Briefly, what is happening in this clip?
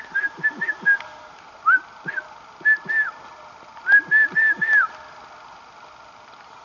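Black woodpecker calling: several quick series of five to eight short, clear whistled notes with pauses between them.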